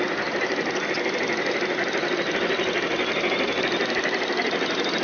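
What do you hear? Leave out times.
G-scale model trains running on the layout's track close by: a continuous fast mechanical rattle of wheels and motor gearing.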